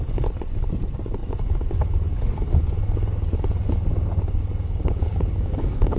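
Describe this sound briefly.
Royal Enfield Himalayan single-cylinder motorcycle riding over a rocky dirt trail: a steady low rumble under irregular knocks and rattles as the bike jolts over stones and ruts.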